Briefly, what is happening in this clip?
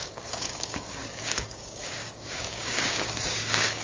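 Soft, irregular rustling and crinkling of forest-floor vegetation as wild mushrooms are picked by hand.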